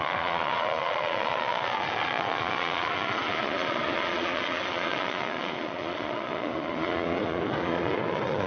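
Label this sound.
jet engine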